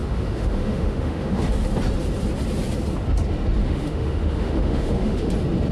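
Running sound inside a BLS train's passenger coach: a steady low rumble of wheels on rail, with a few sharp clicks from the track, the loudest a little over three seconds in.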